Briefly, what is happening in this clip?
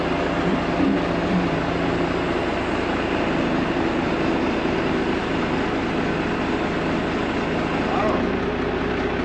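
Truck engine running steadily to drive its truck-mounted loader crane, with a hum from the crane's hydraulics that shifts pitch a few times as the crane is worked.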